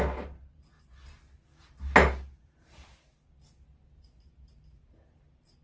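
Grooming scissors snipping a Yorkshire Terrier's leg hair in scattered single cuts, with two louder knocks, one just after the start and one about two seconds in.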